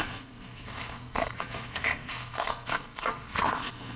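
Scissors cutting through a cardboard egg carton: a run of short, sharp snips and crunches, starting about one and a half seconds in and loudest near the end.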